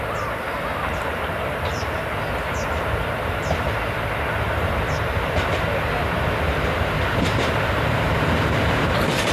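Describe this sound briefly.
A 10-car JR Central Series 85 diesel multiple unit, its Cummins diesel engines running, approaching and passing at speed.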